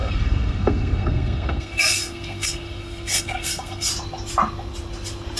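A spaniel eating from a stainless steel bowl: sharp irregular clicks and clinks of food and teeth against the metal, the loudest about one and a half seconds in. Before that, a low rumble of wind on the microphone.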